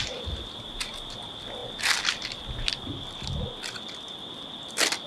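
A steady high-pitched tone under a few scattered sharp clicks and rustles, the loudest about four and a half seconds in.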